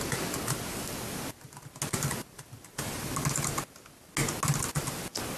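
Typing on a computer keyboard: faint, irregular runs of key clicks with a few short pauses between them.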